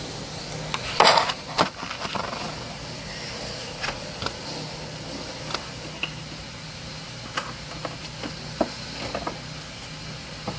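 Two sharp knocks about half a second apart, the first the louder, then faint scattered taps and clicks.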